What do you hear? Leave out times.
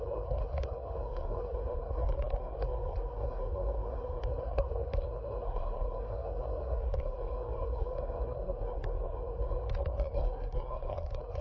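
Bicycle riding on tarmac, heard from a camera mounted on the bike: a steady tyre drone over a deep wind rumble, with many small clicks and rattles scattered through it.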